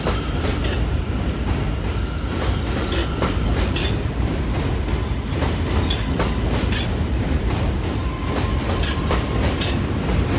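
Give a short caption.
New York City subway train rolling along steel rails.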